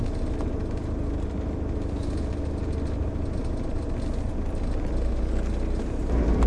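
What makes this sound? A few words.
4WD vehicle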